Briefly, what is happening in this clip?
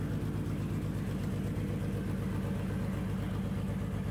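Honda VTX1800's big V-twin engine idling steadily.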